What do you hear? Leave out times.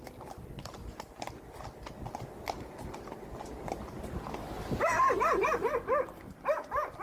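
Hooves of several horses walking on a paved road, steady clip-clop throughout.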